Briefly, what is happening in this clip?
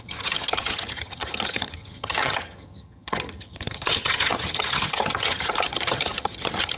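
Blocks of gym chalk (magnesium carbonate) snapped and crumbled by hand.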